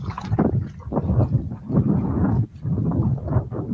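Wind buffeting the microphone on an open fishing boat, in uneven gusts, with the low rumble of choppy water against the hull.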